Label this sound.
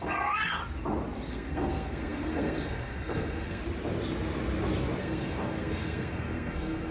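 cat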